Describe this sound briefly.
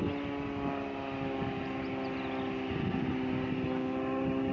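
Single-engine propeller aircraft on landing approach, its engine and propeller giving a steady drone of several tones that sink slowly in pitch.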